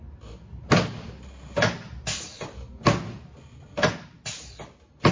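Chiropractic drop table clacking: about seven sharp knocks, roughly one a second, as the table's spring-loaded section drops under the chiropractor's thrusts on the lower back and pelvis.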